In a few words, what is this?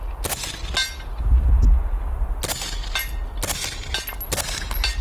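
suppressed rifle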